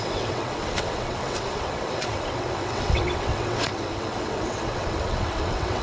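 A golf club swung at a ball on fairway grass, with one sharp click at the strike just before four seconds in. A few fainter ticks come earlier, and a faint steady hum runs under the second half.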